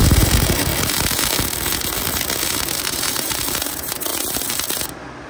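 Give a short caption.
Wire-feed (MIG) welding arc crackling and hissing in four bursts.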